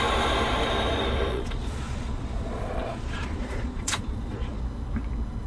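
A long draw through a Limitless RDTA vape tank on a fired coil: a steady airflow hiss with coil sizzle that fades out about one and a half seconds in. A soft exhale and a couple of small clicks follow.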